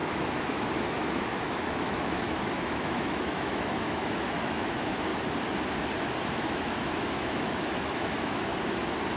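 Steady rushing of a whitewater mountain river below, an even, unbroken noise.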